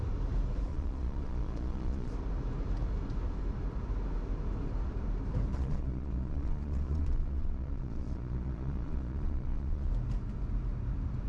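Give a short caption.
Steady low rumble of a car driving on an unpaved dirt road, heard from inside the cabin.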